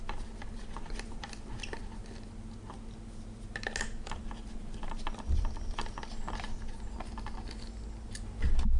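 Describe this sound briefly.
Small precision screwdriver turning tiny screws out of an AKG K702 headphone's plastic ear cup, making light irregular clicks and scrapes.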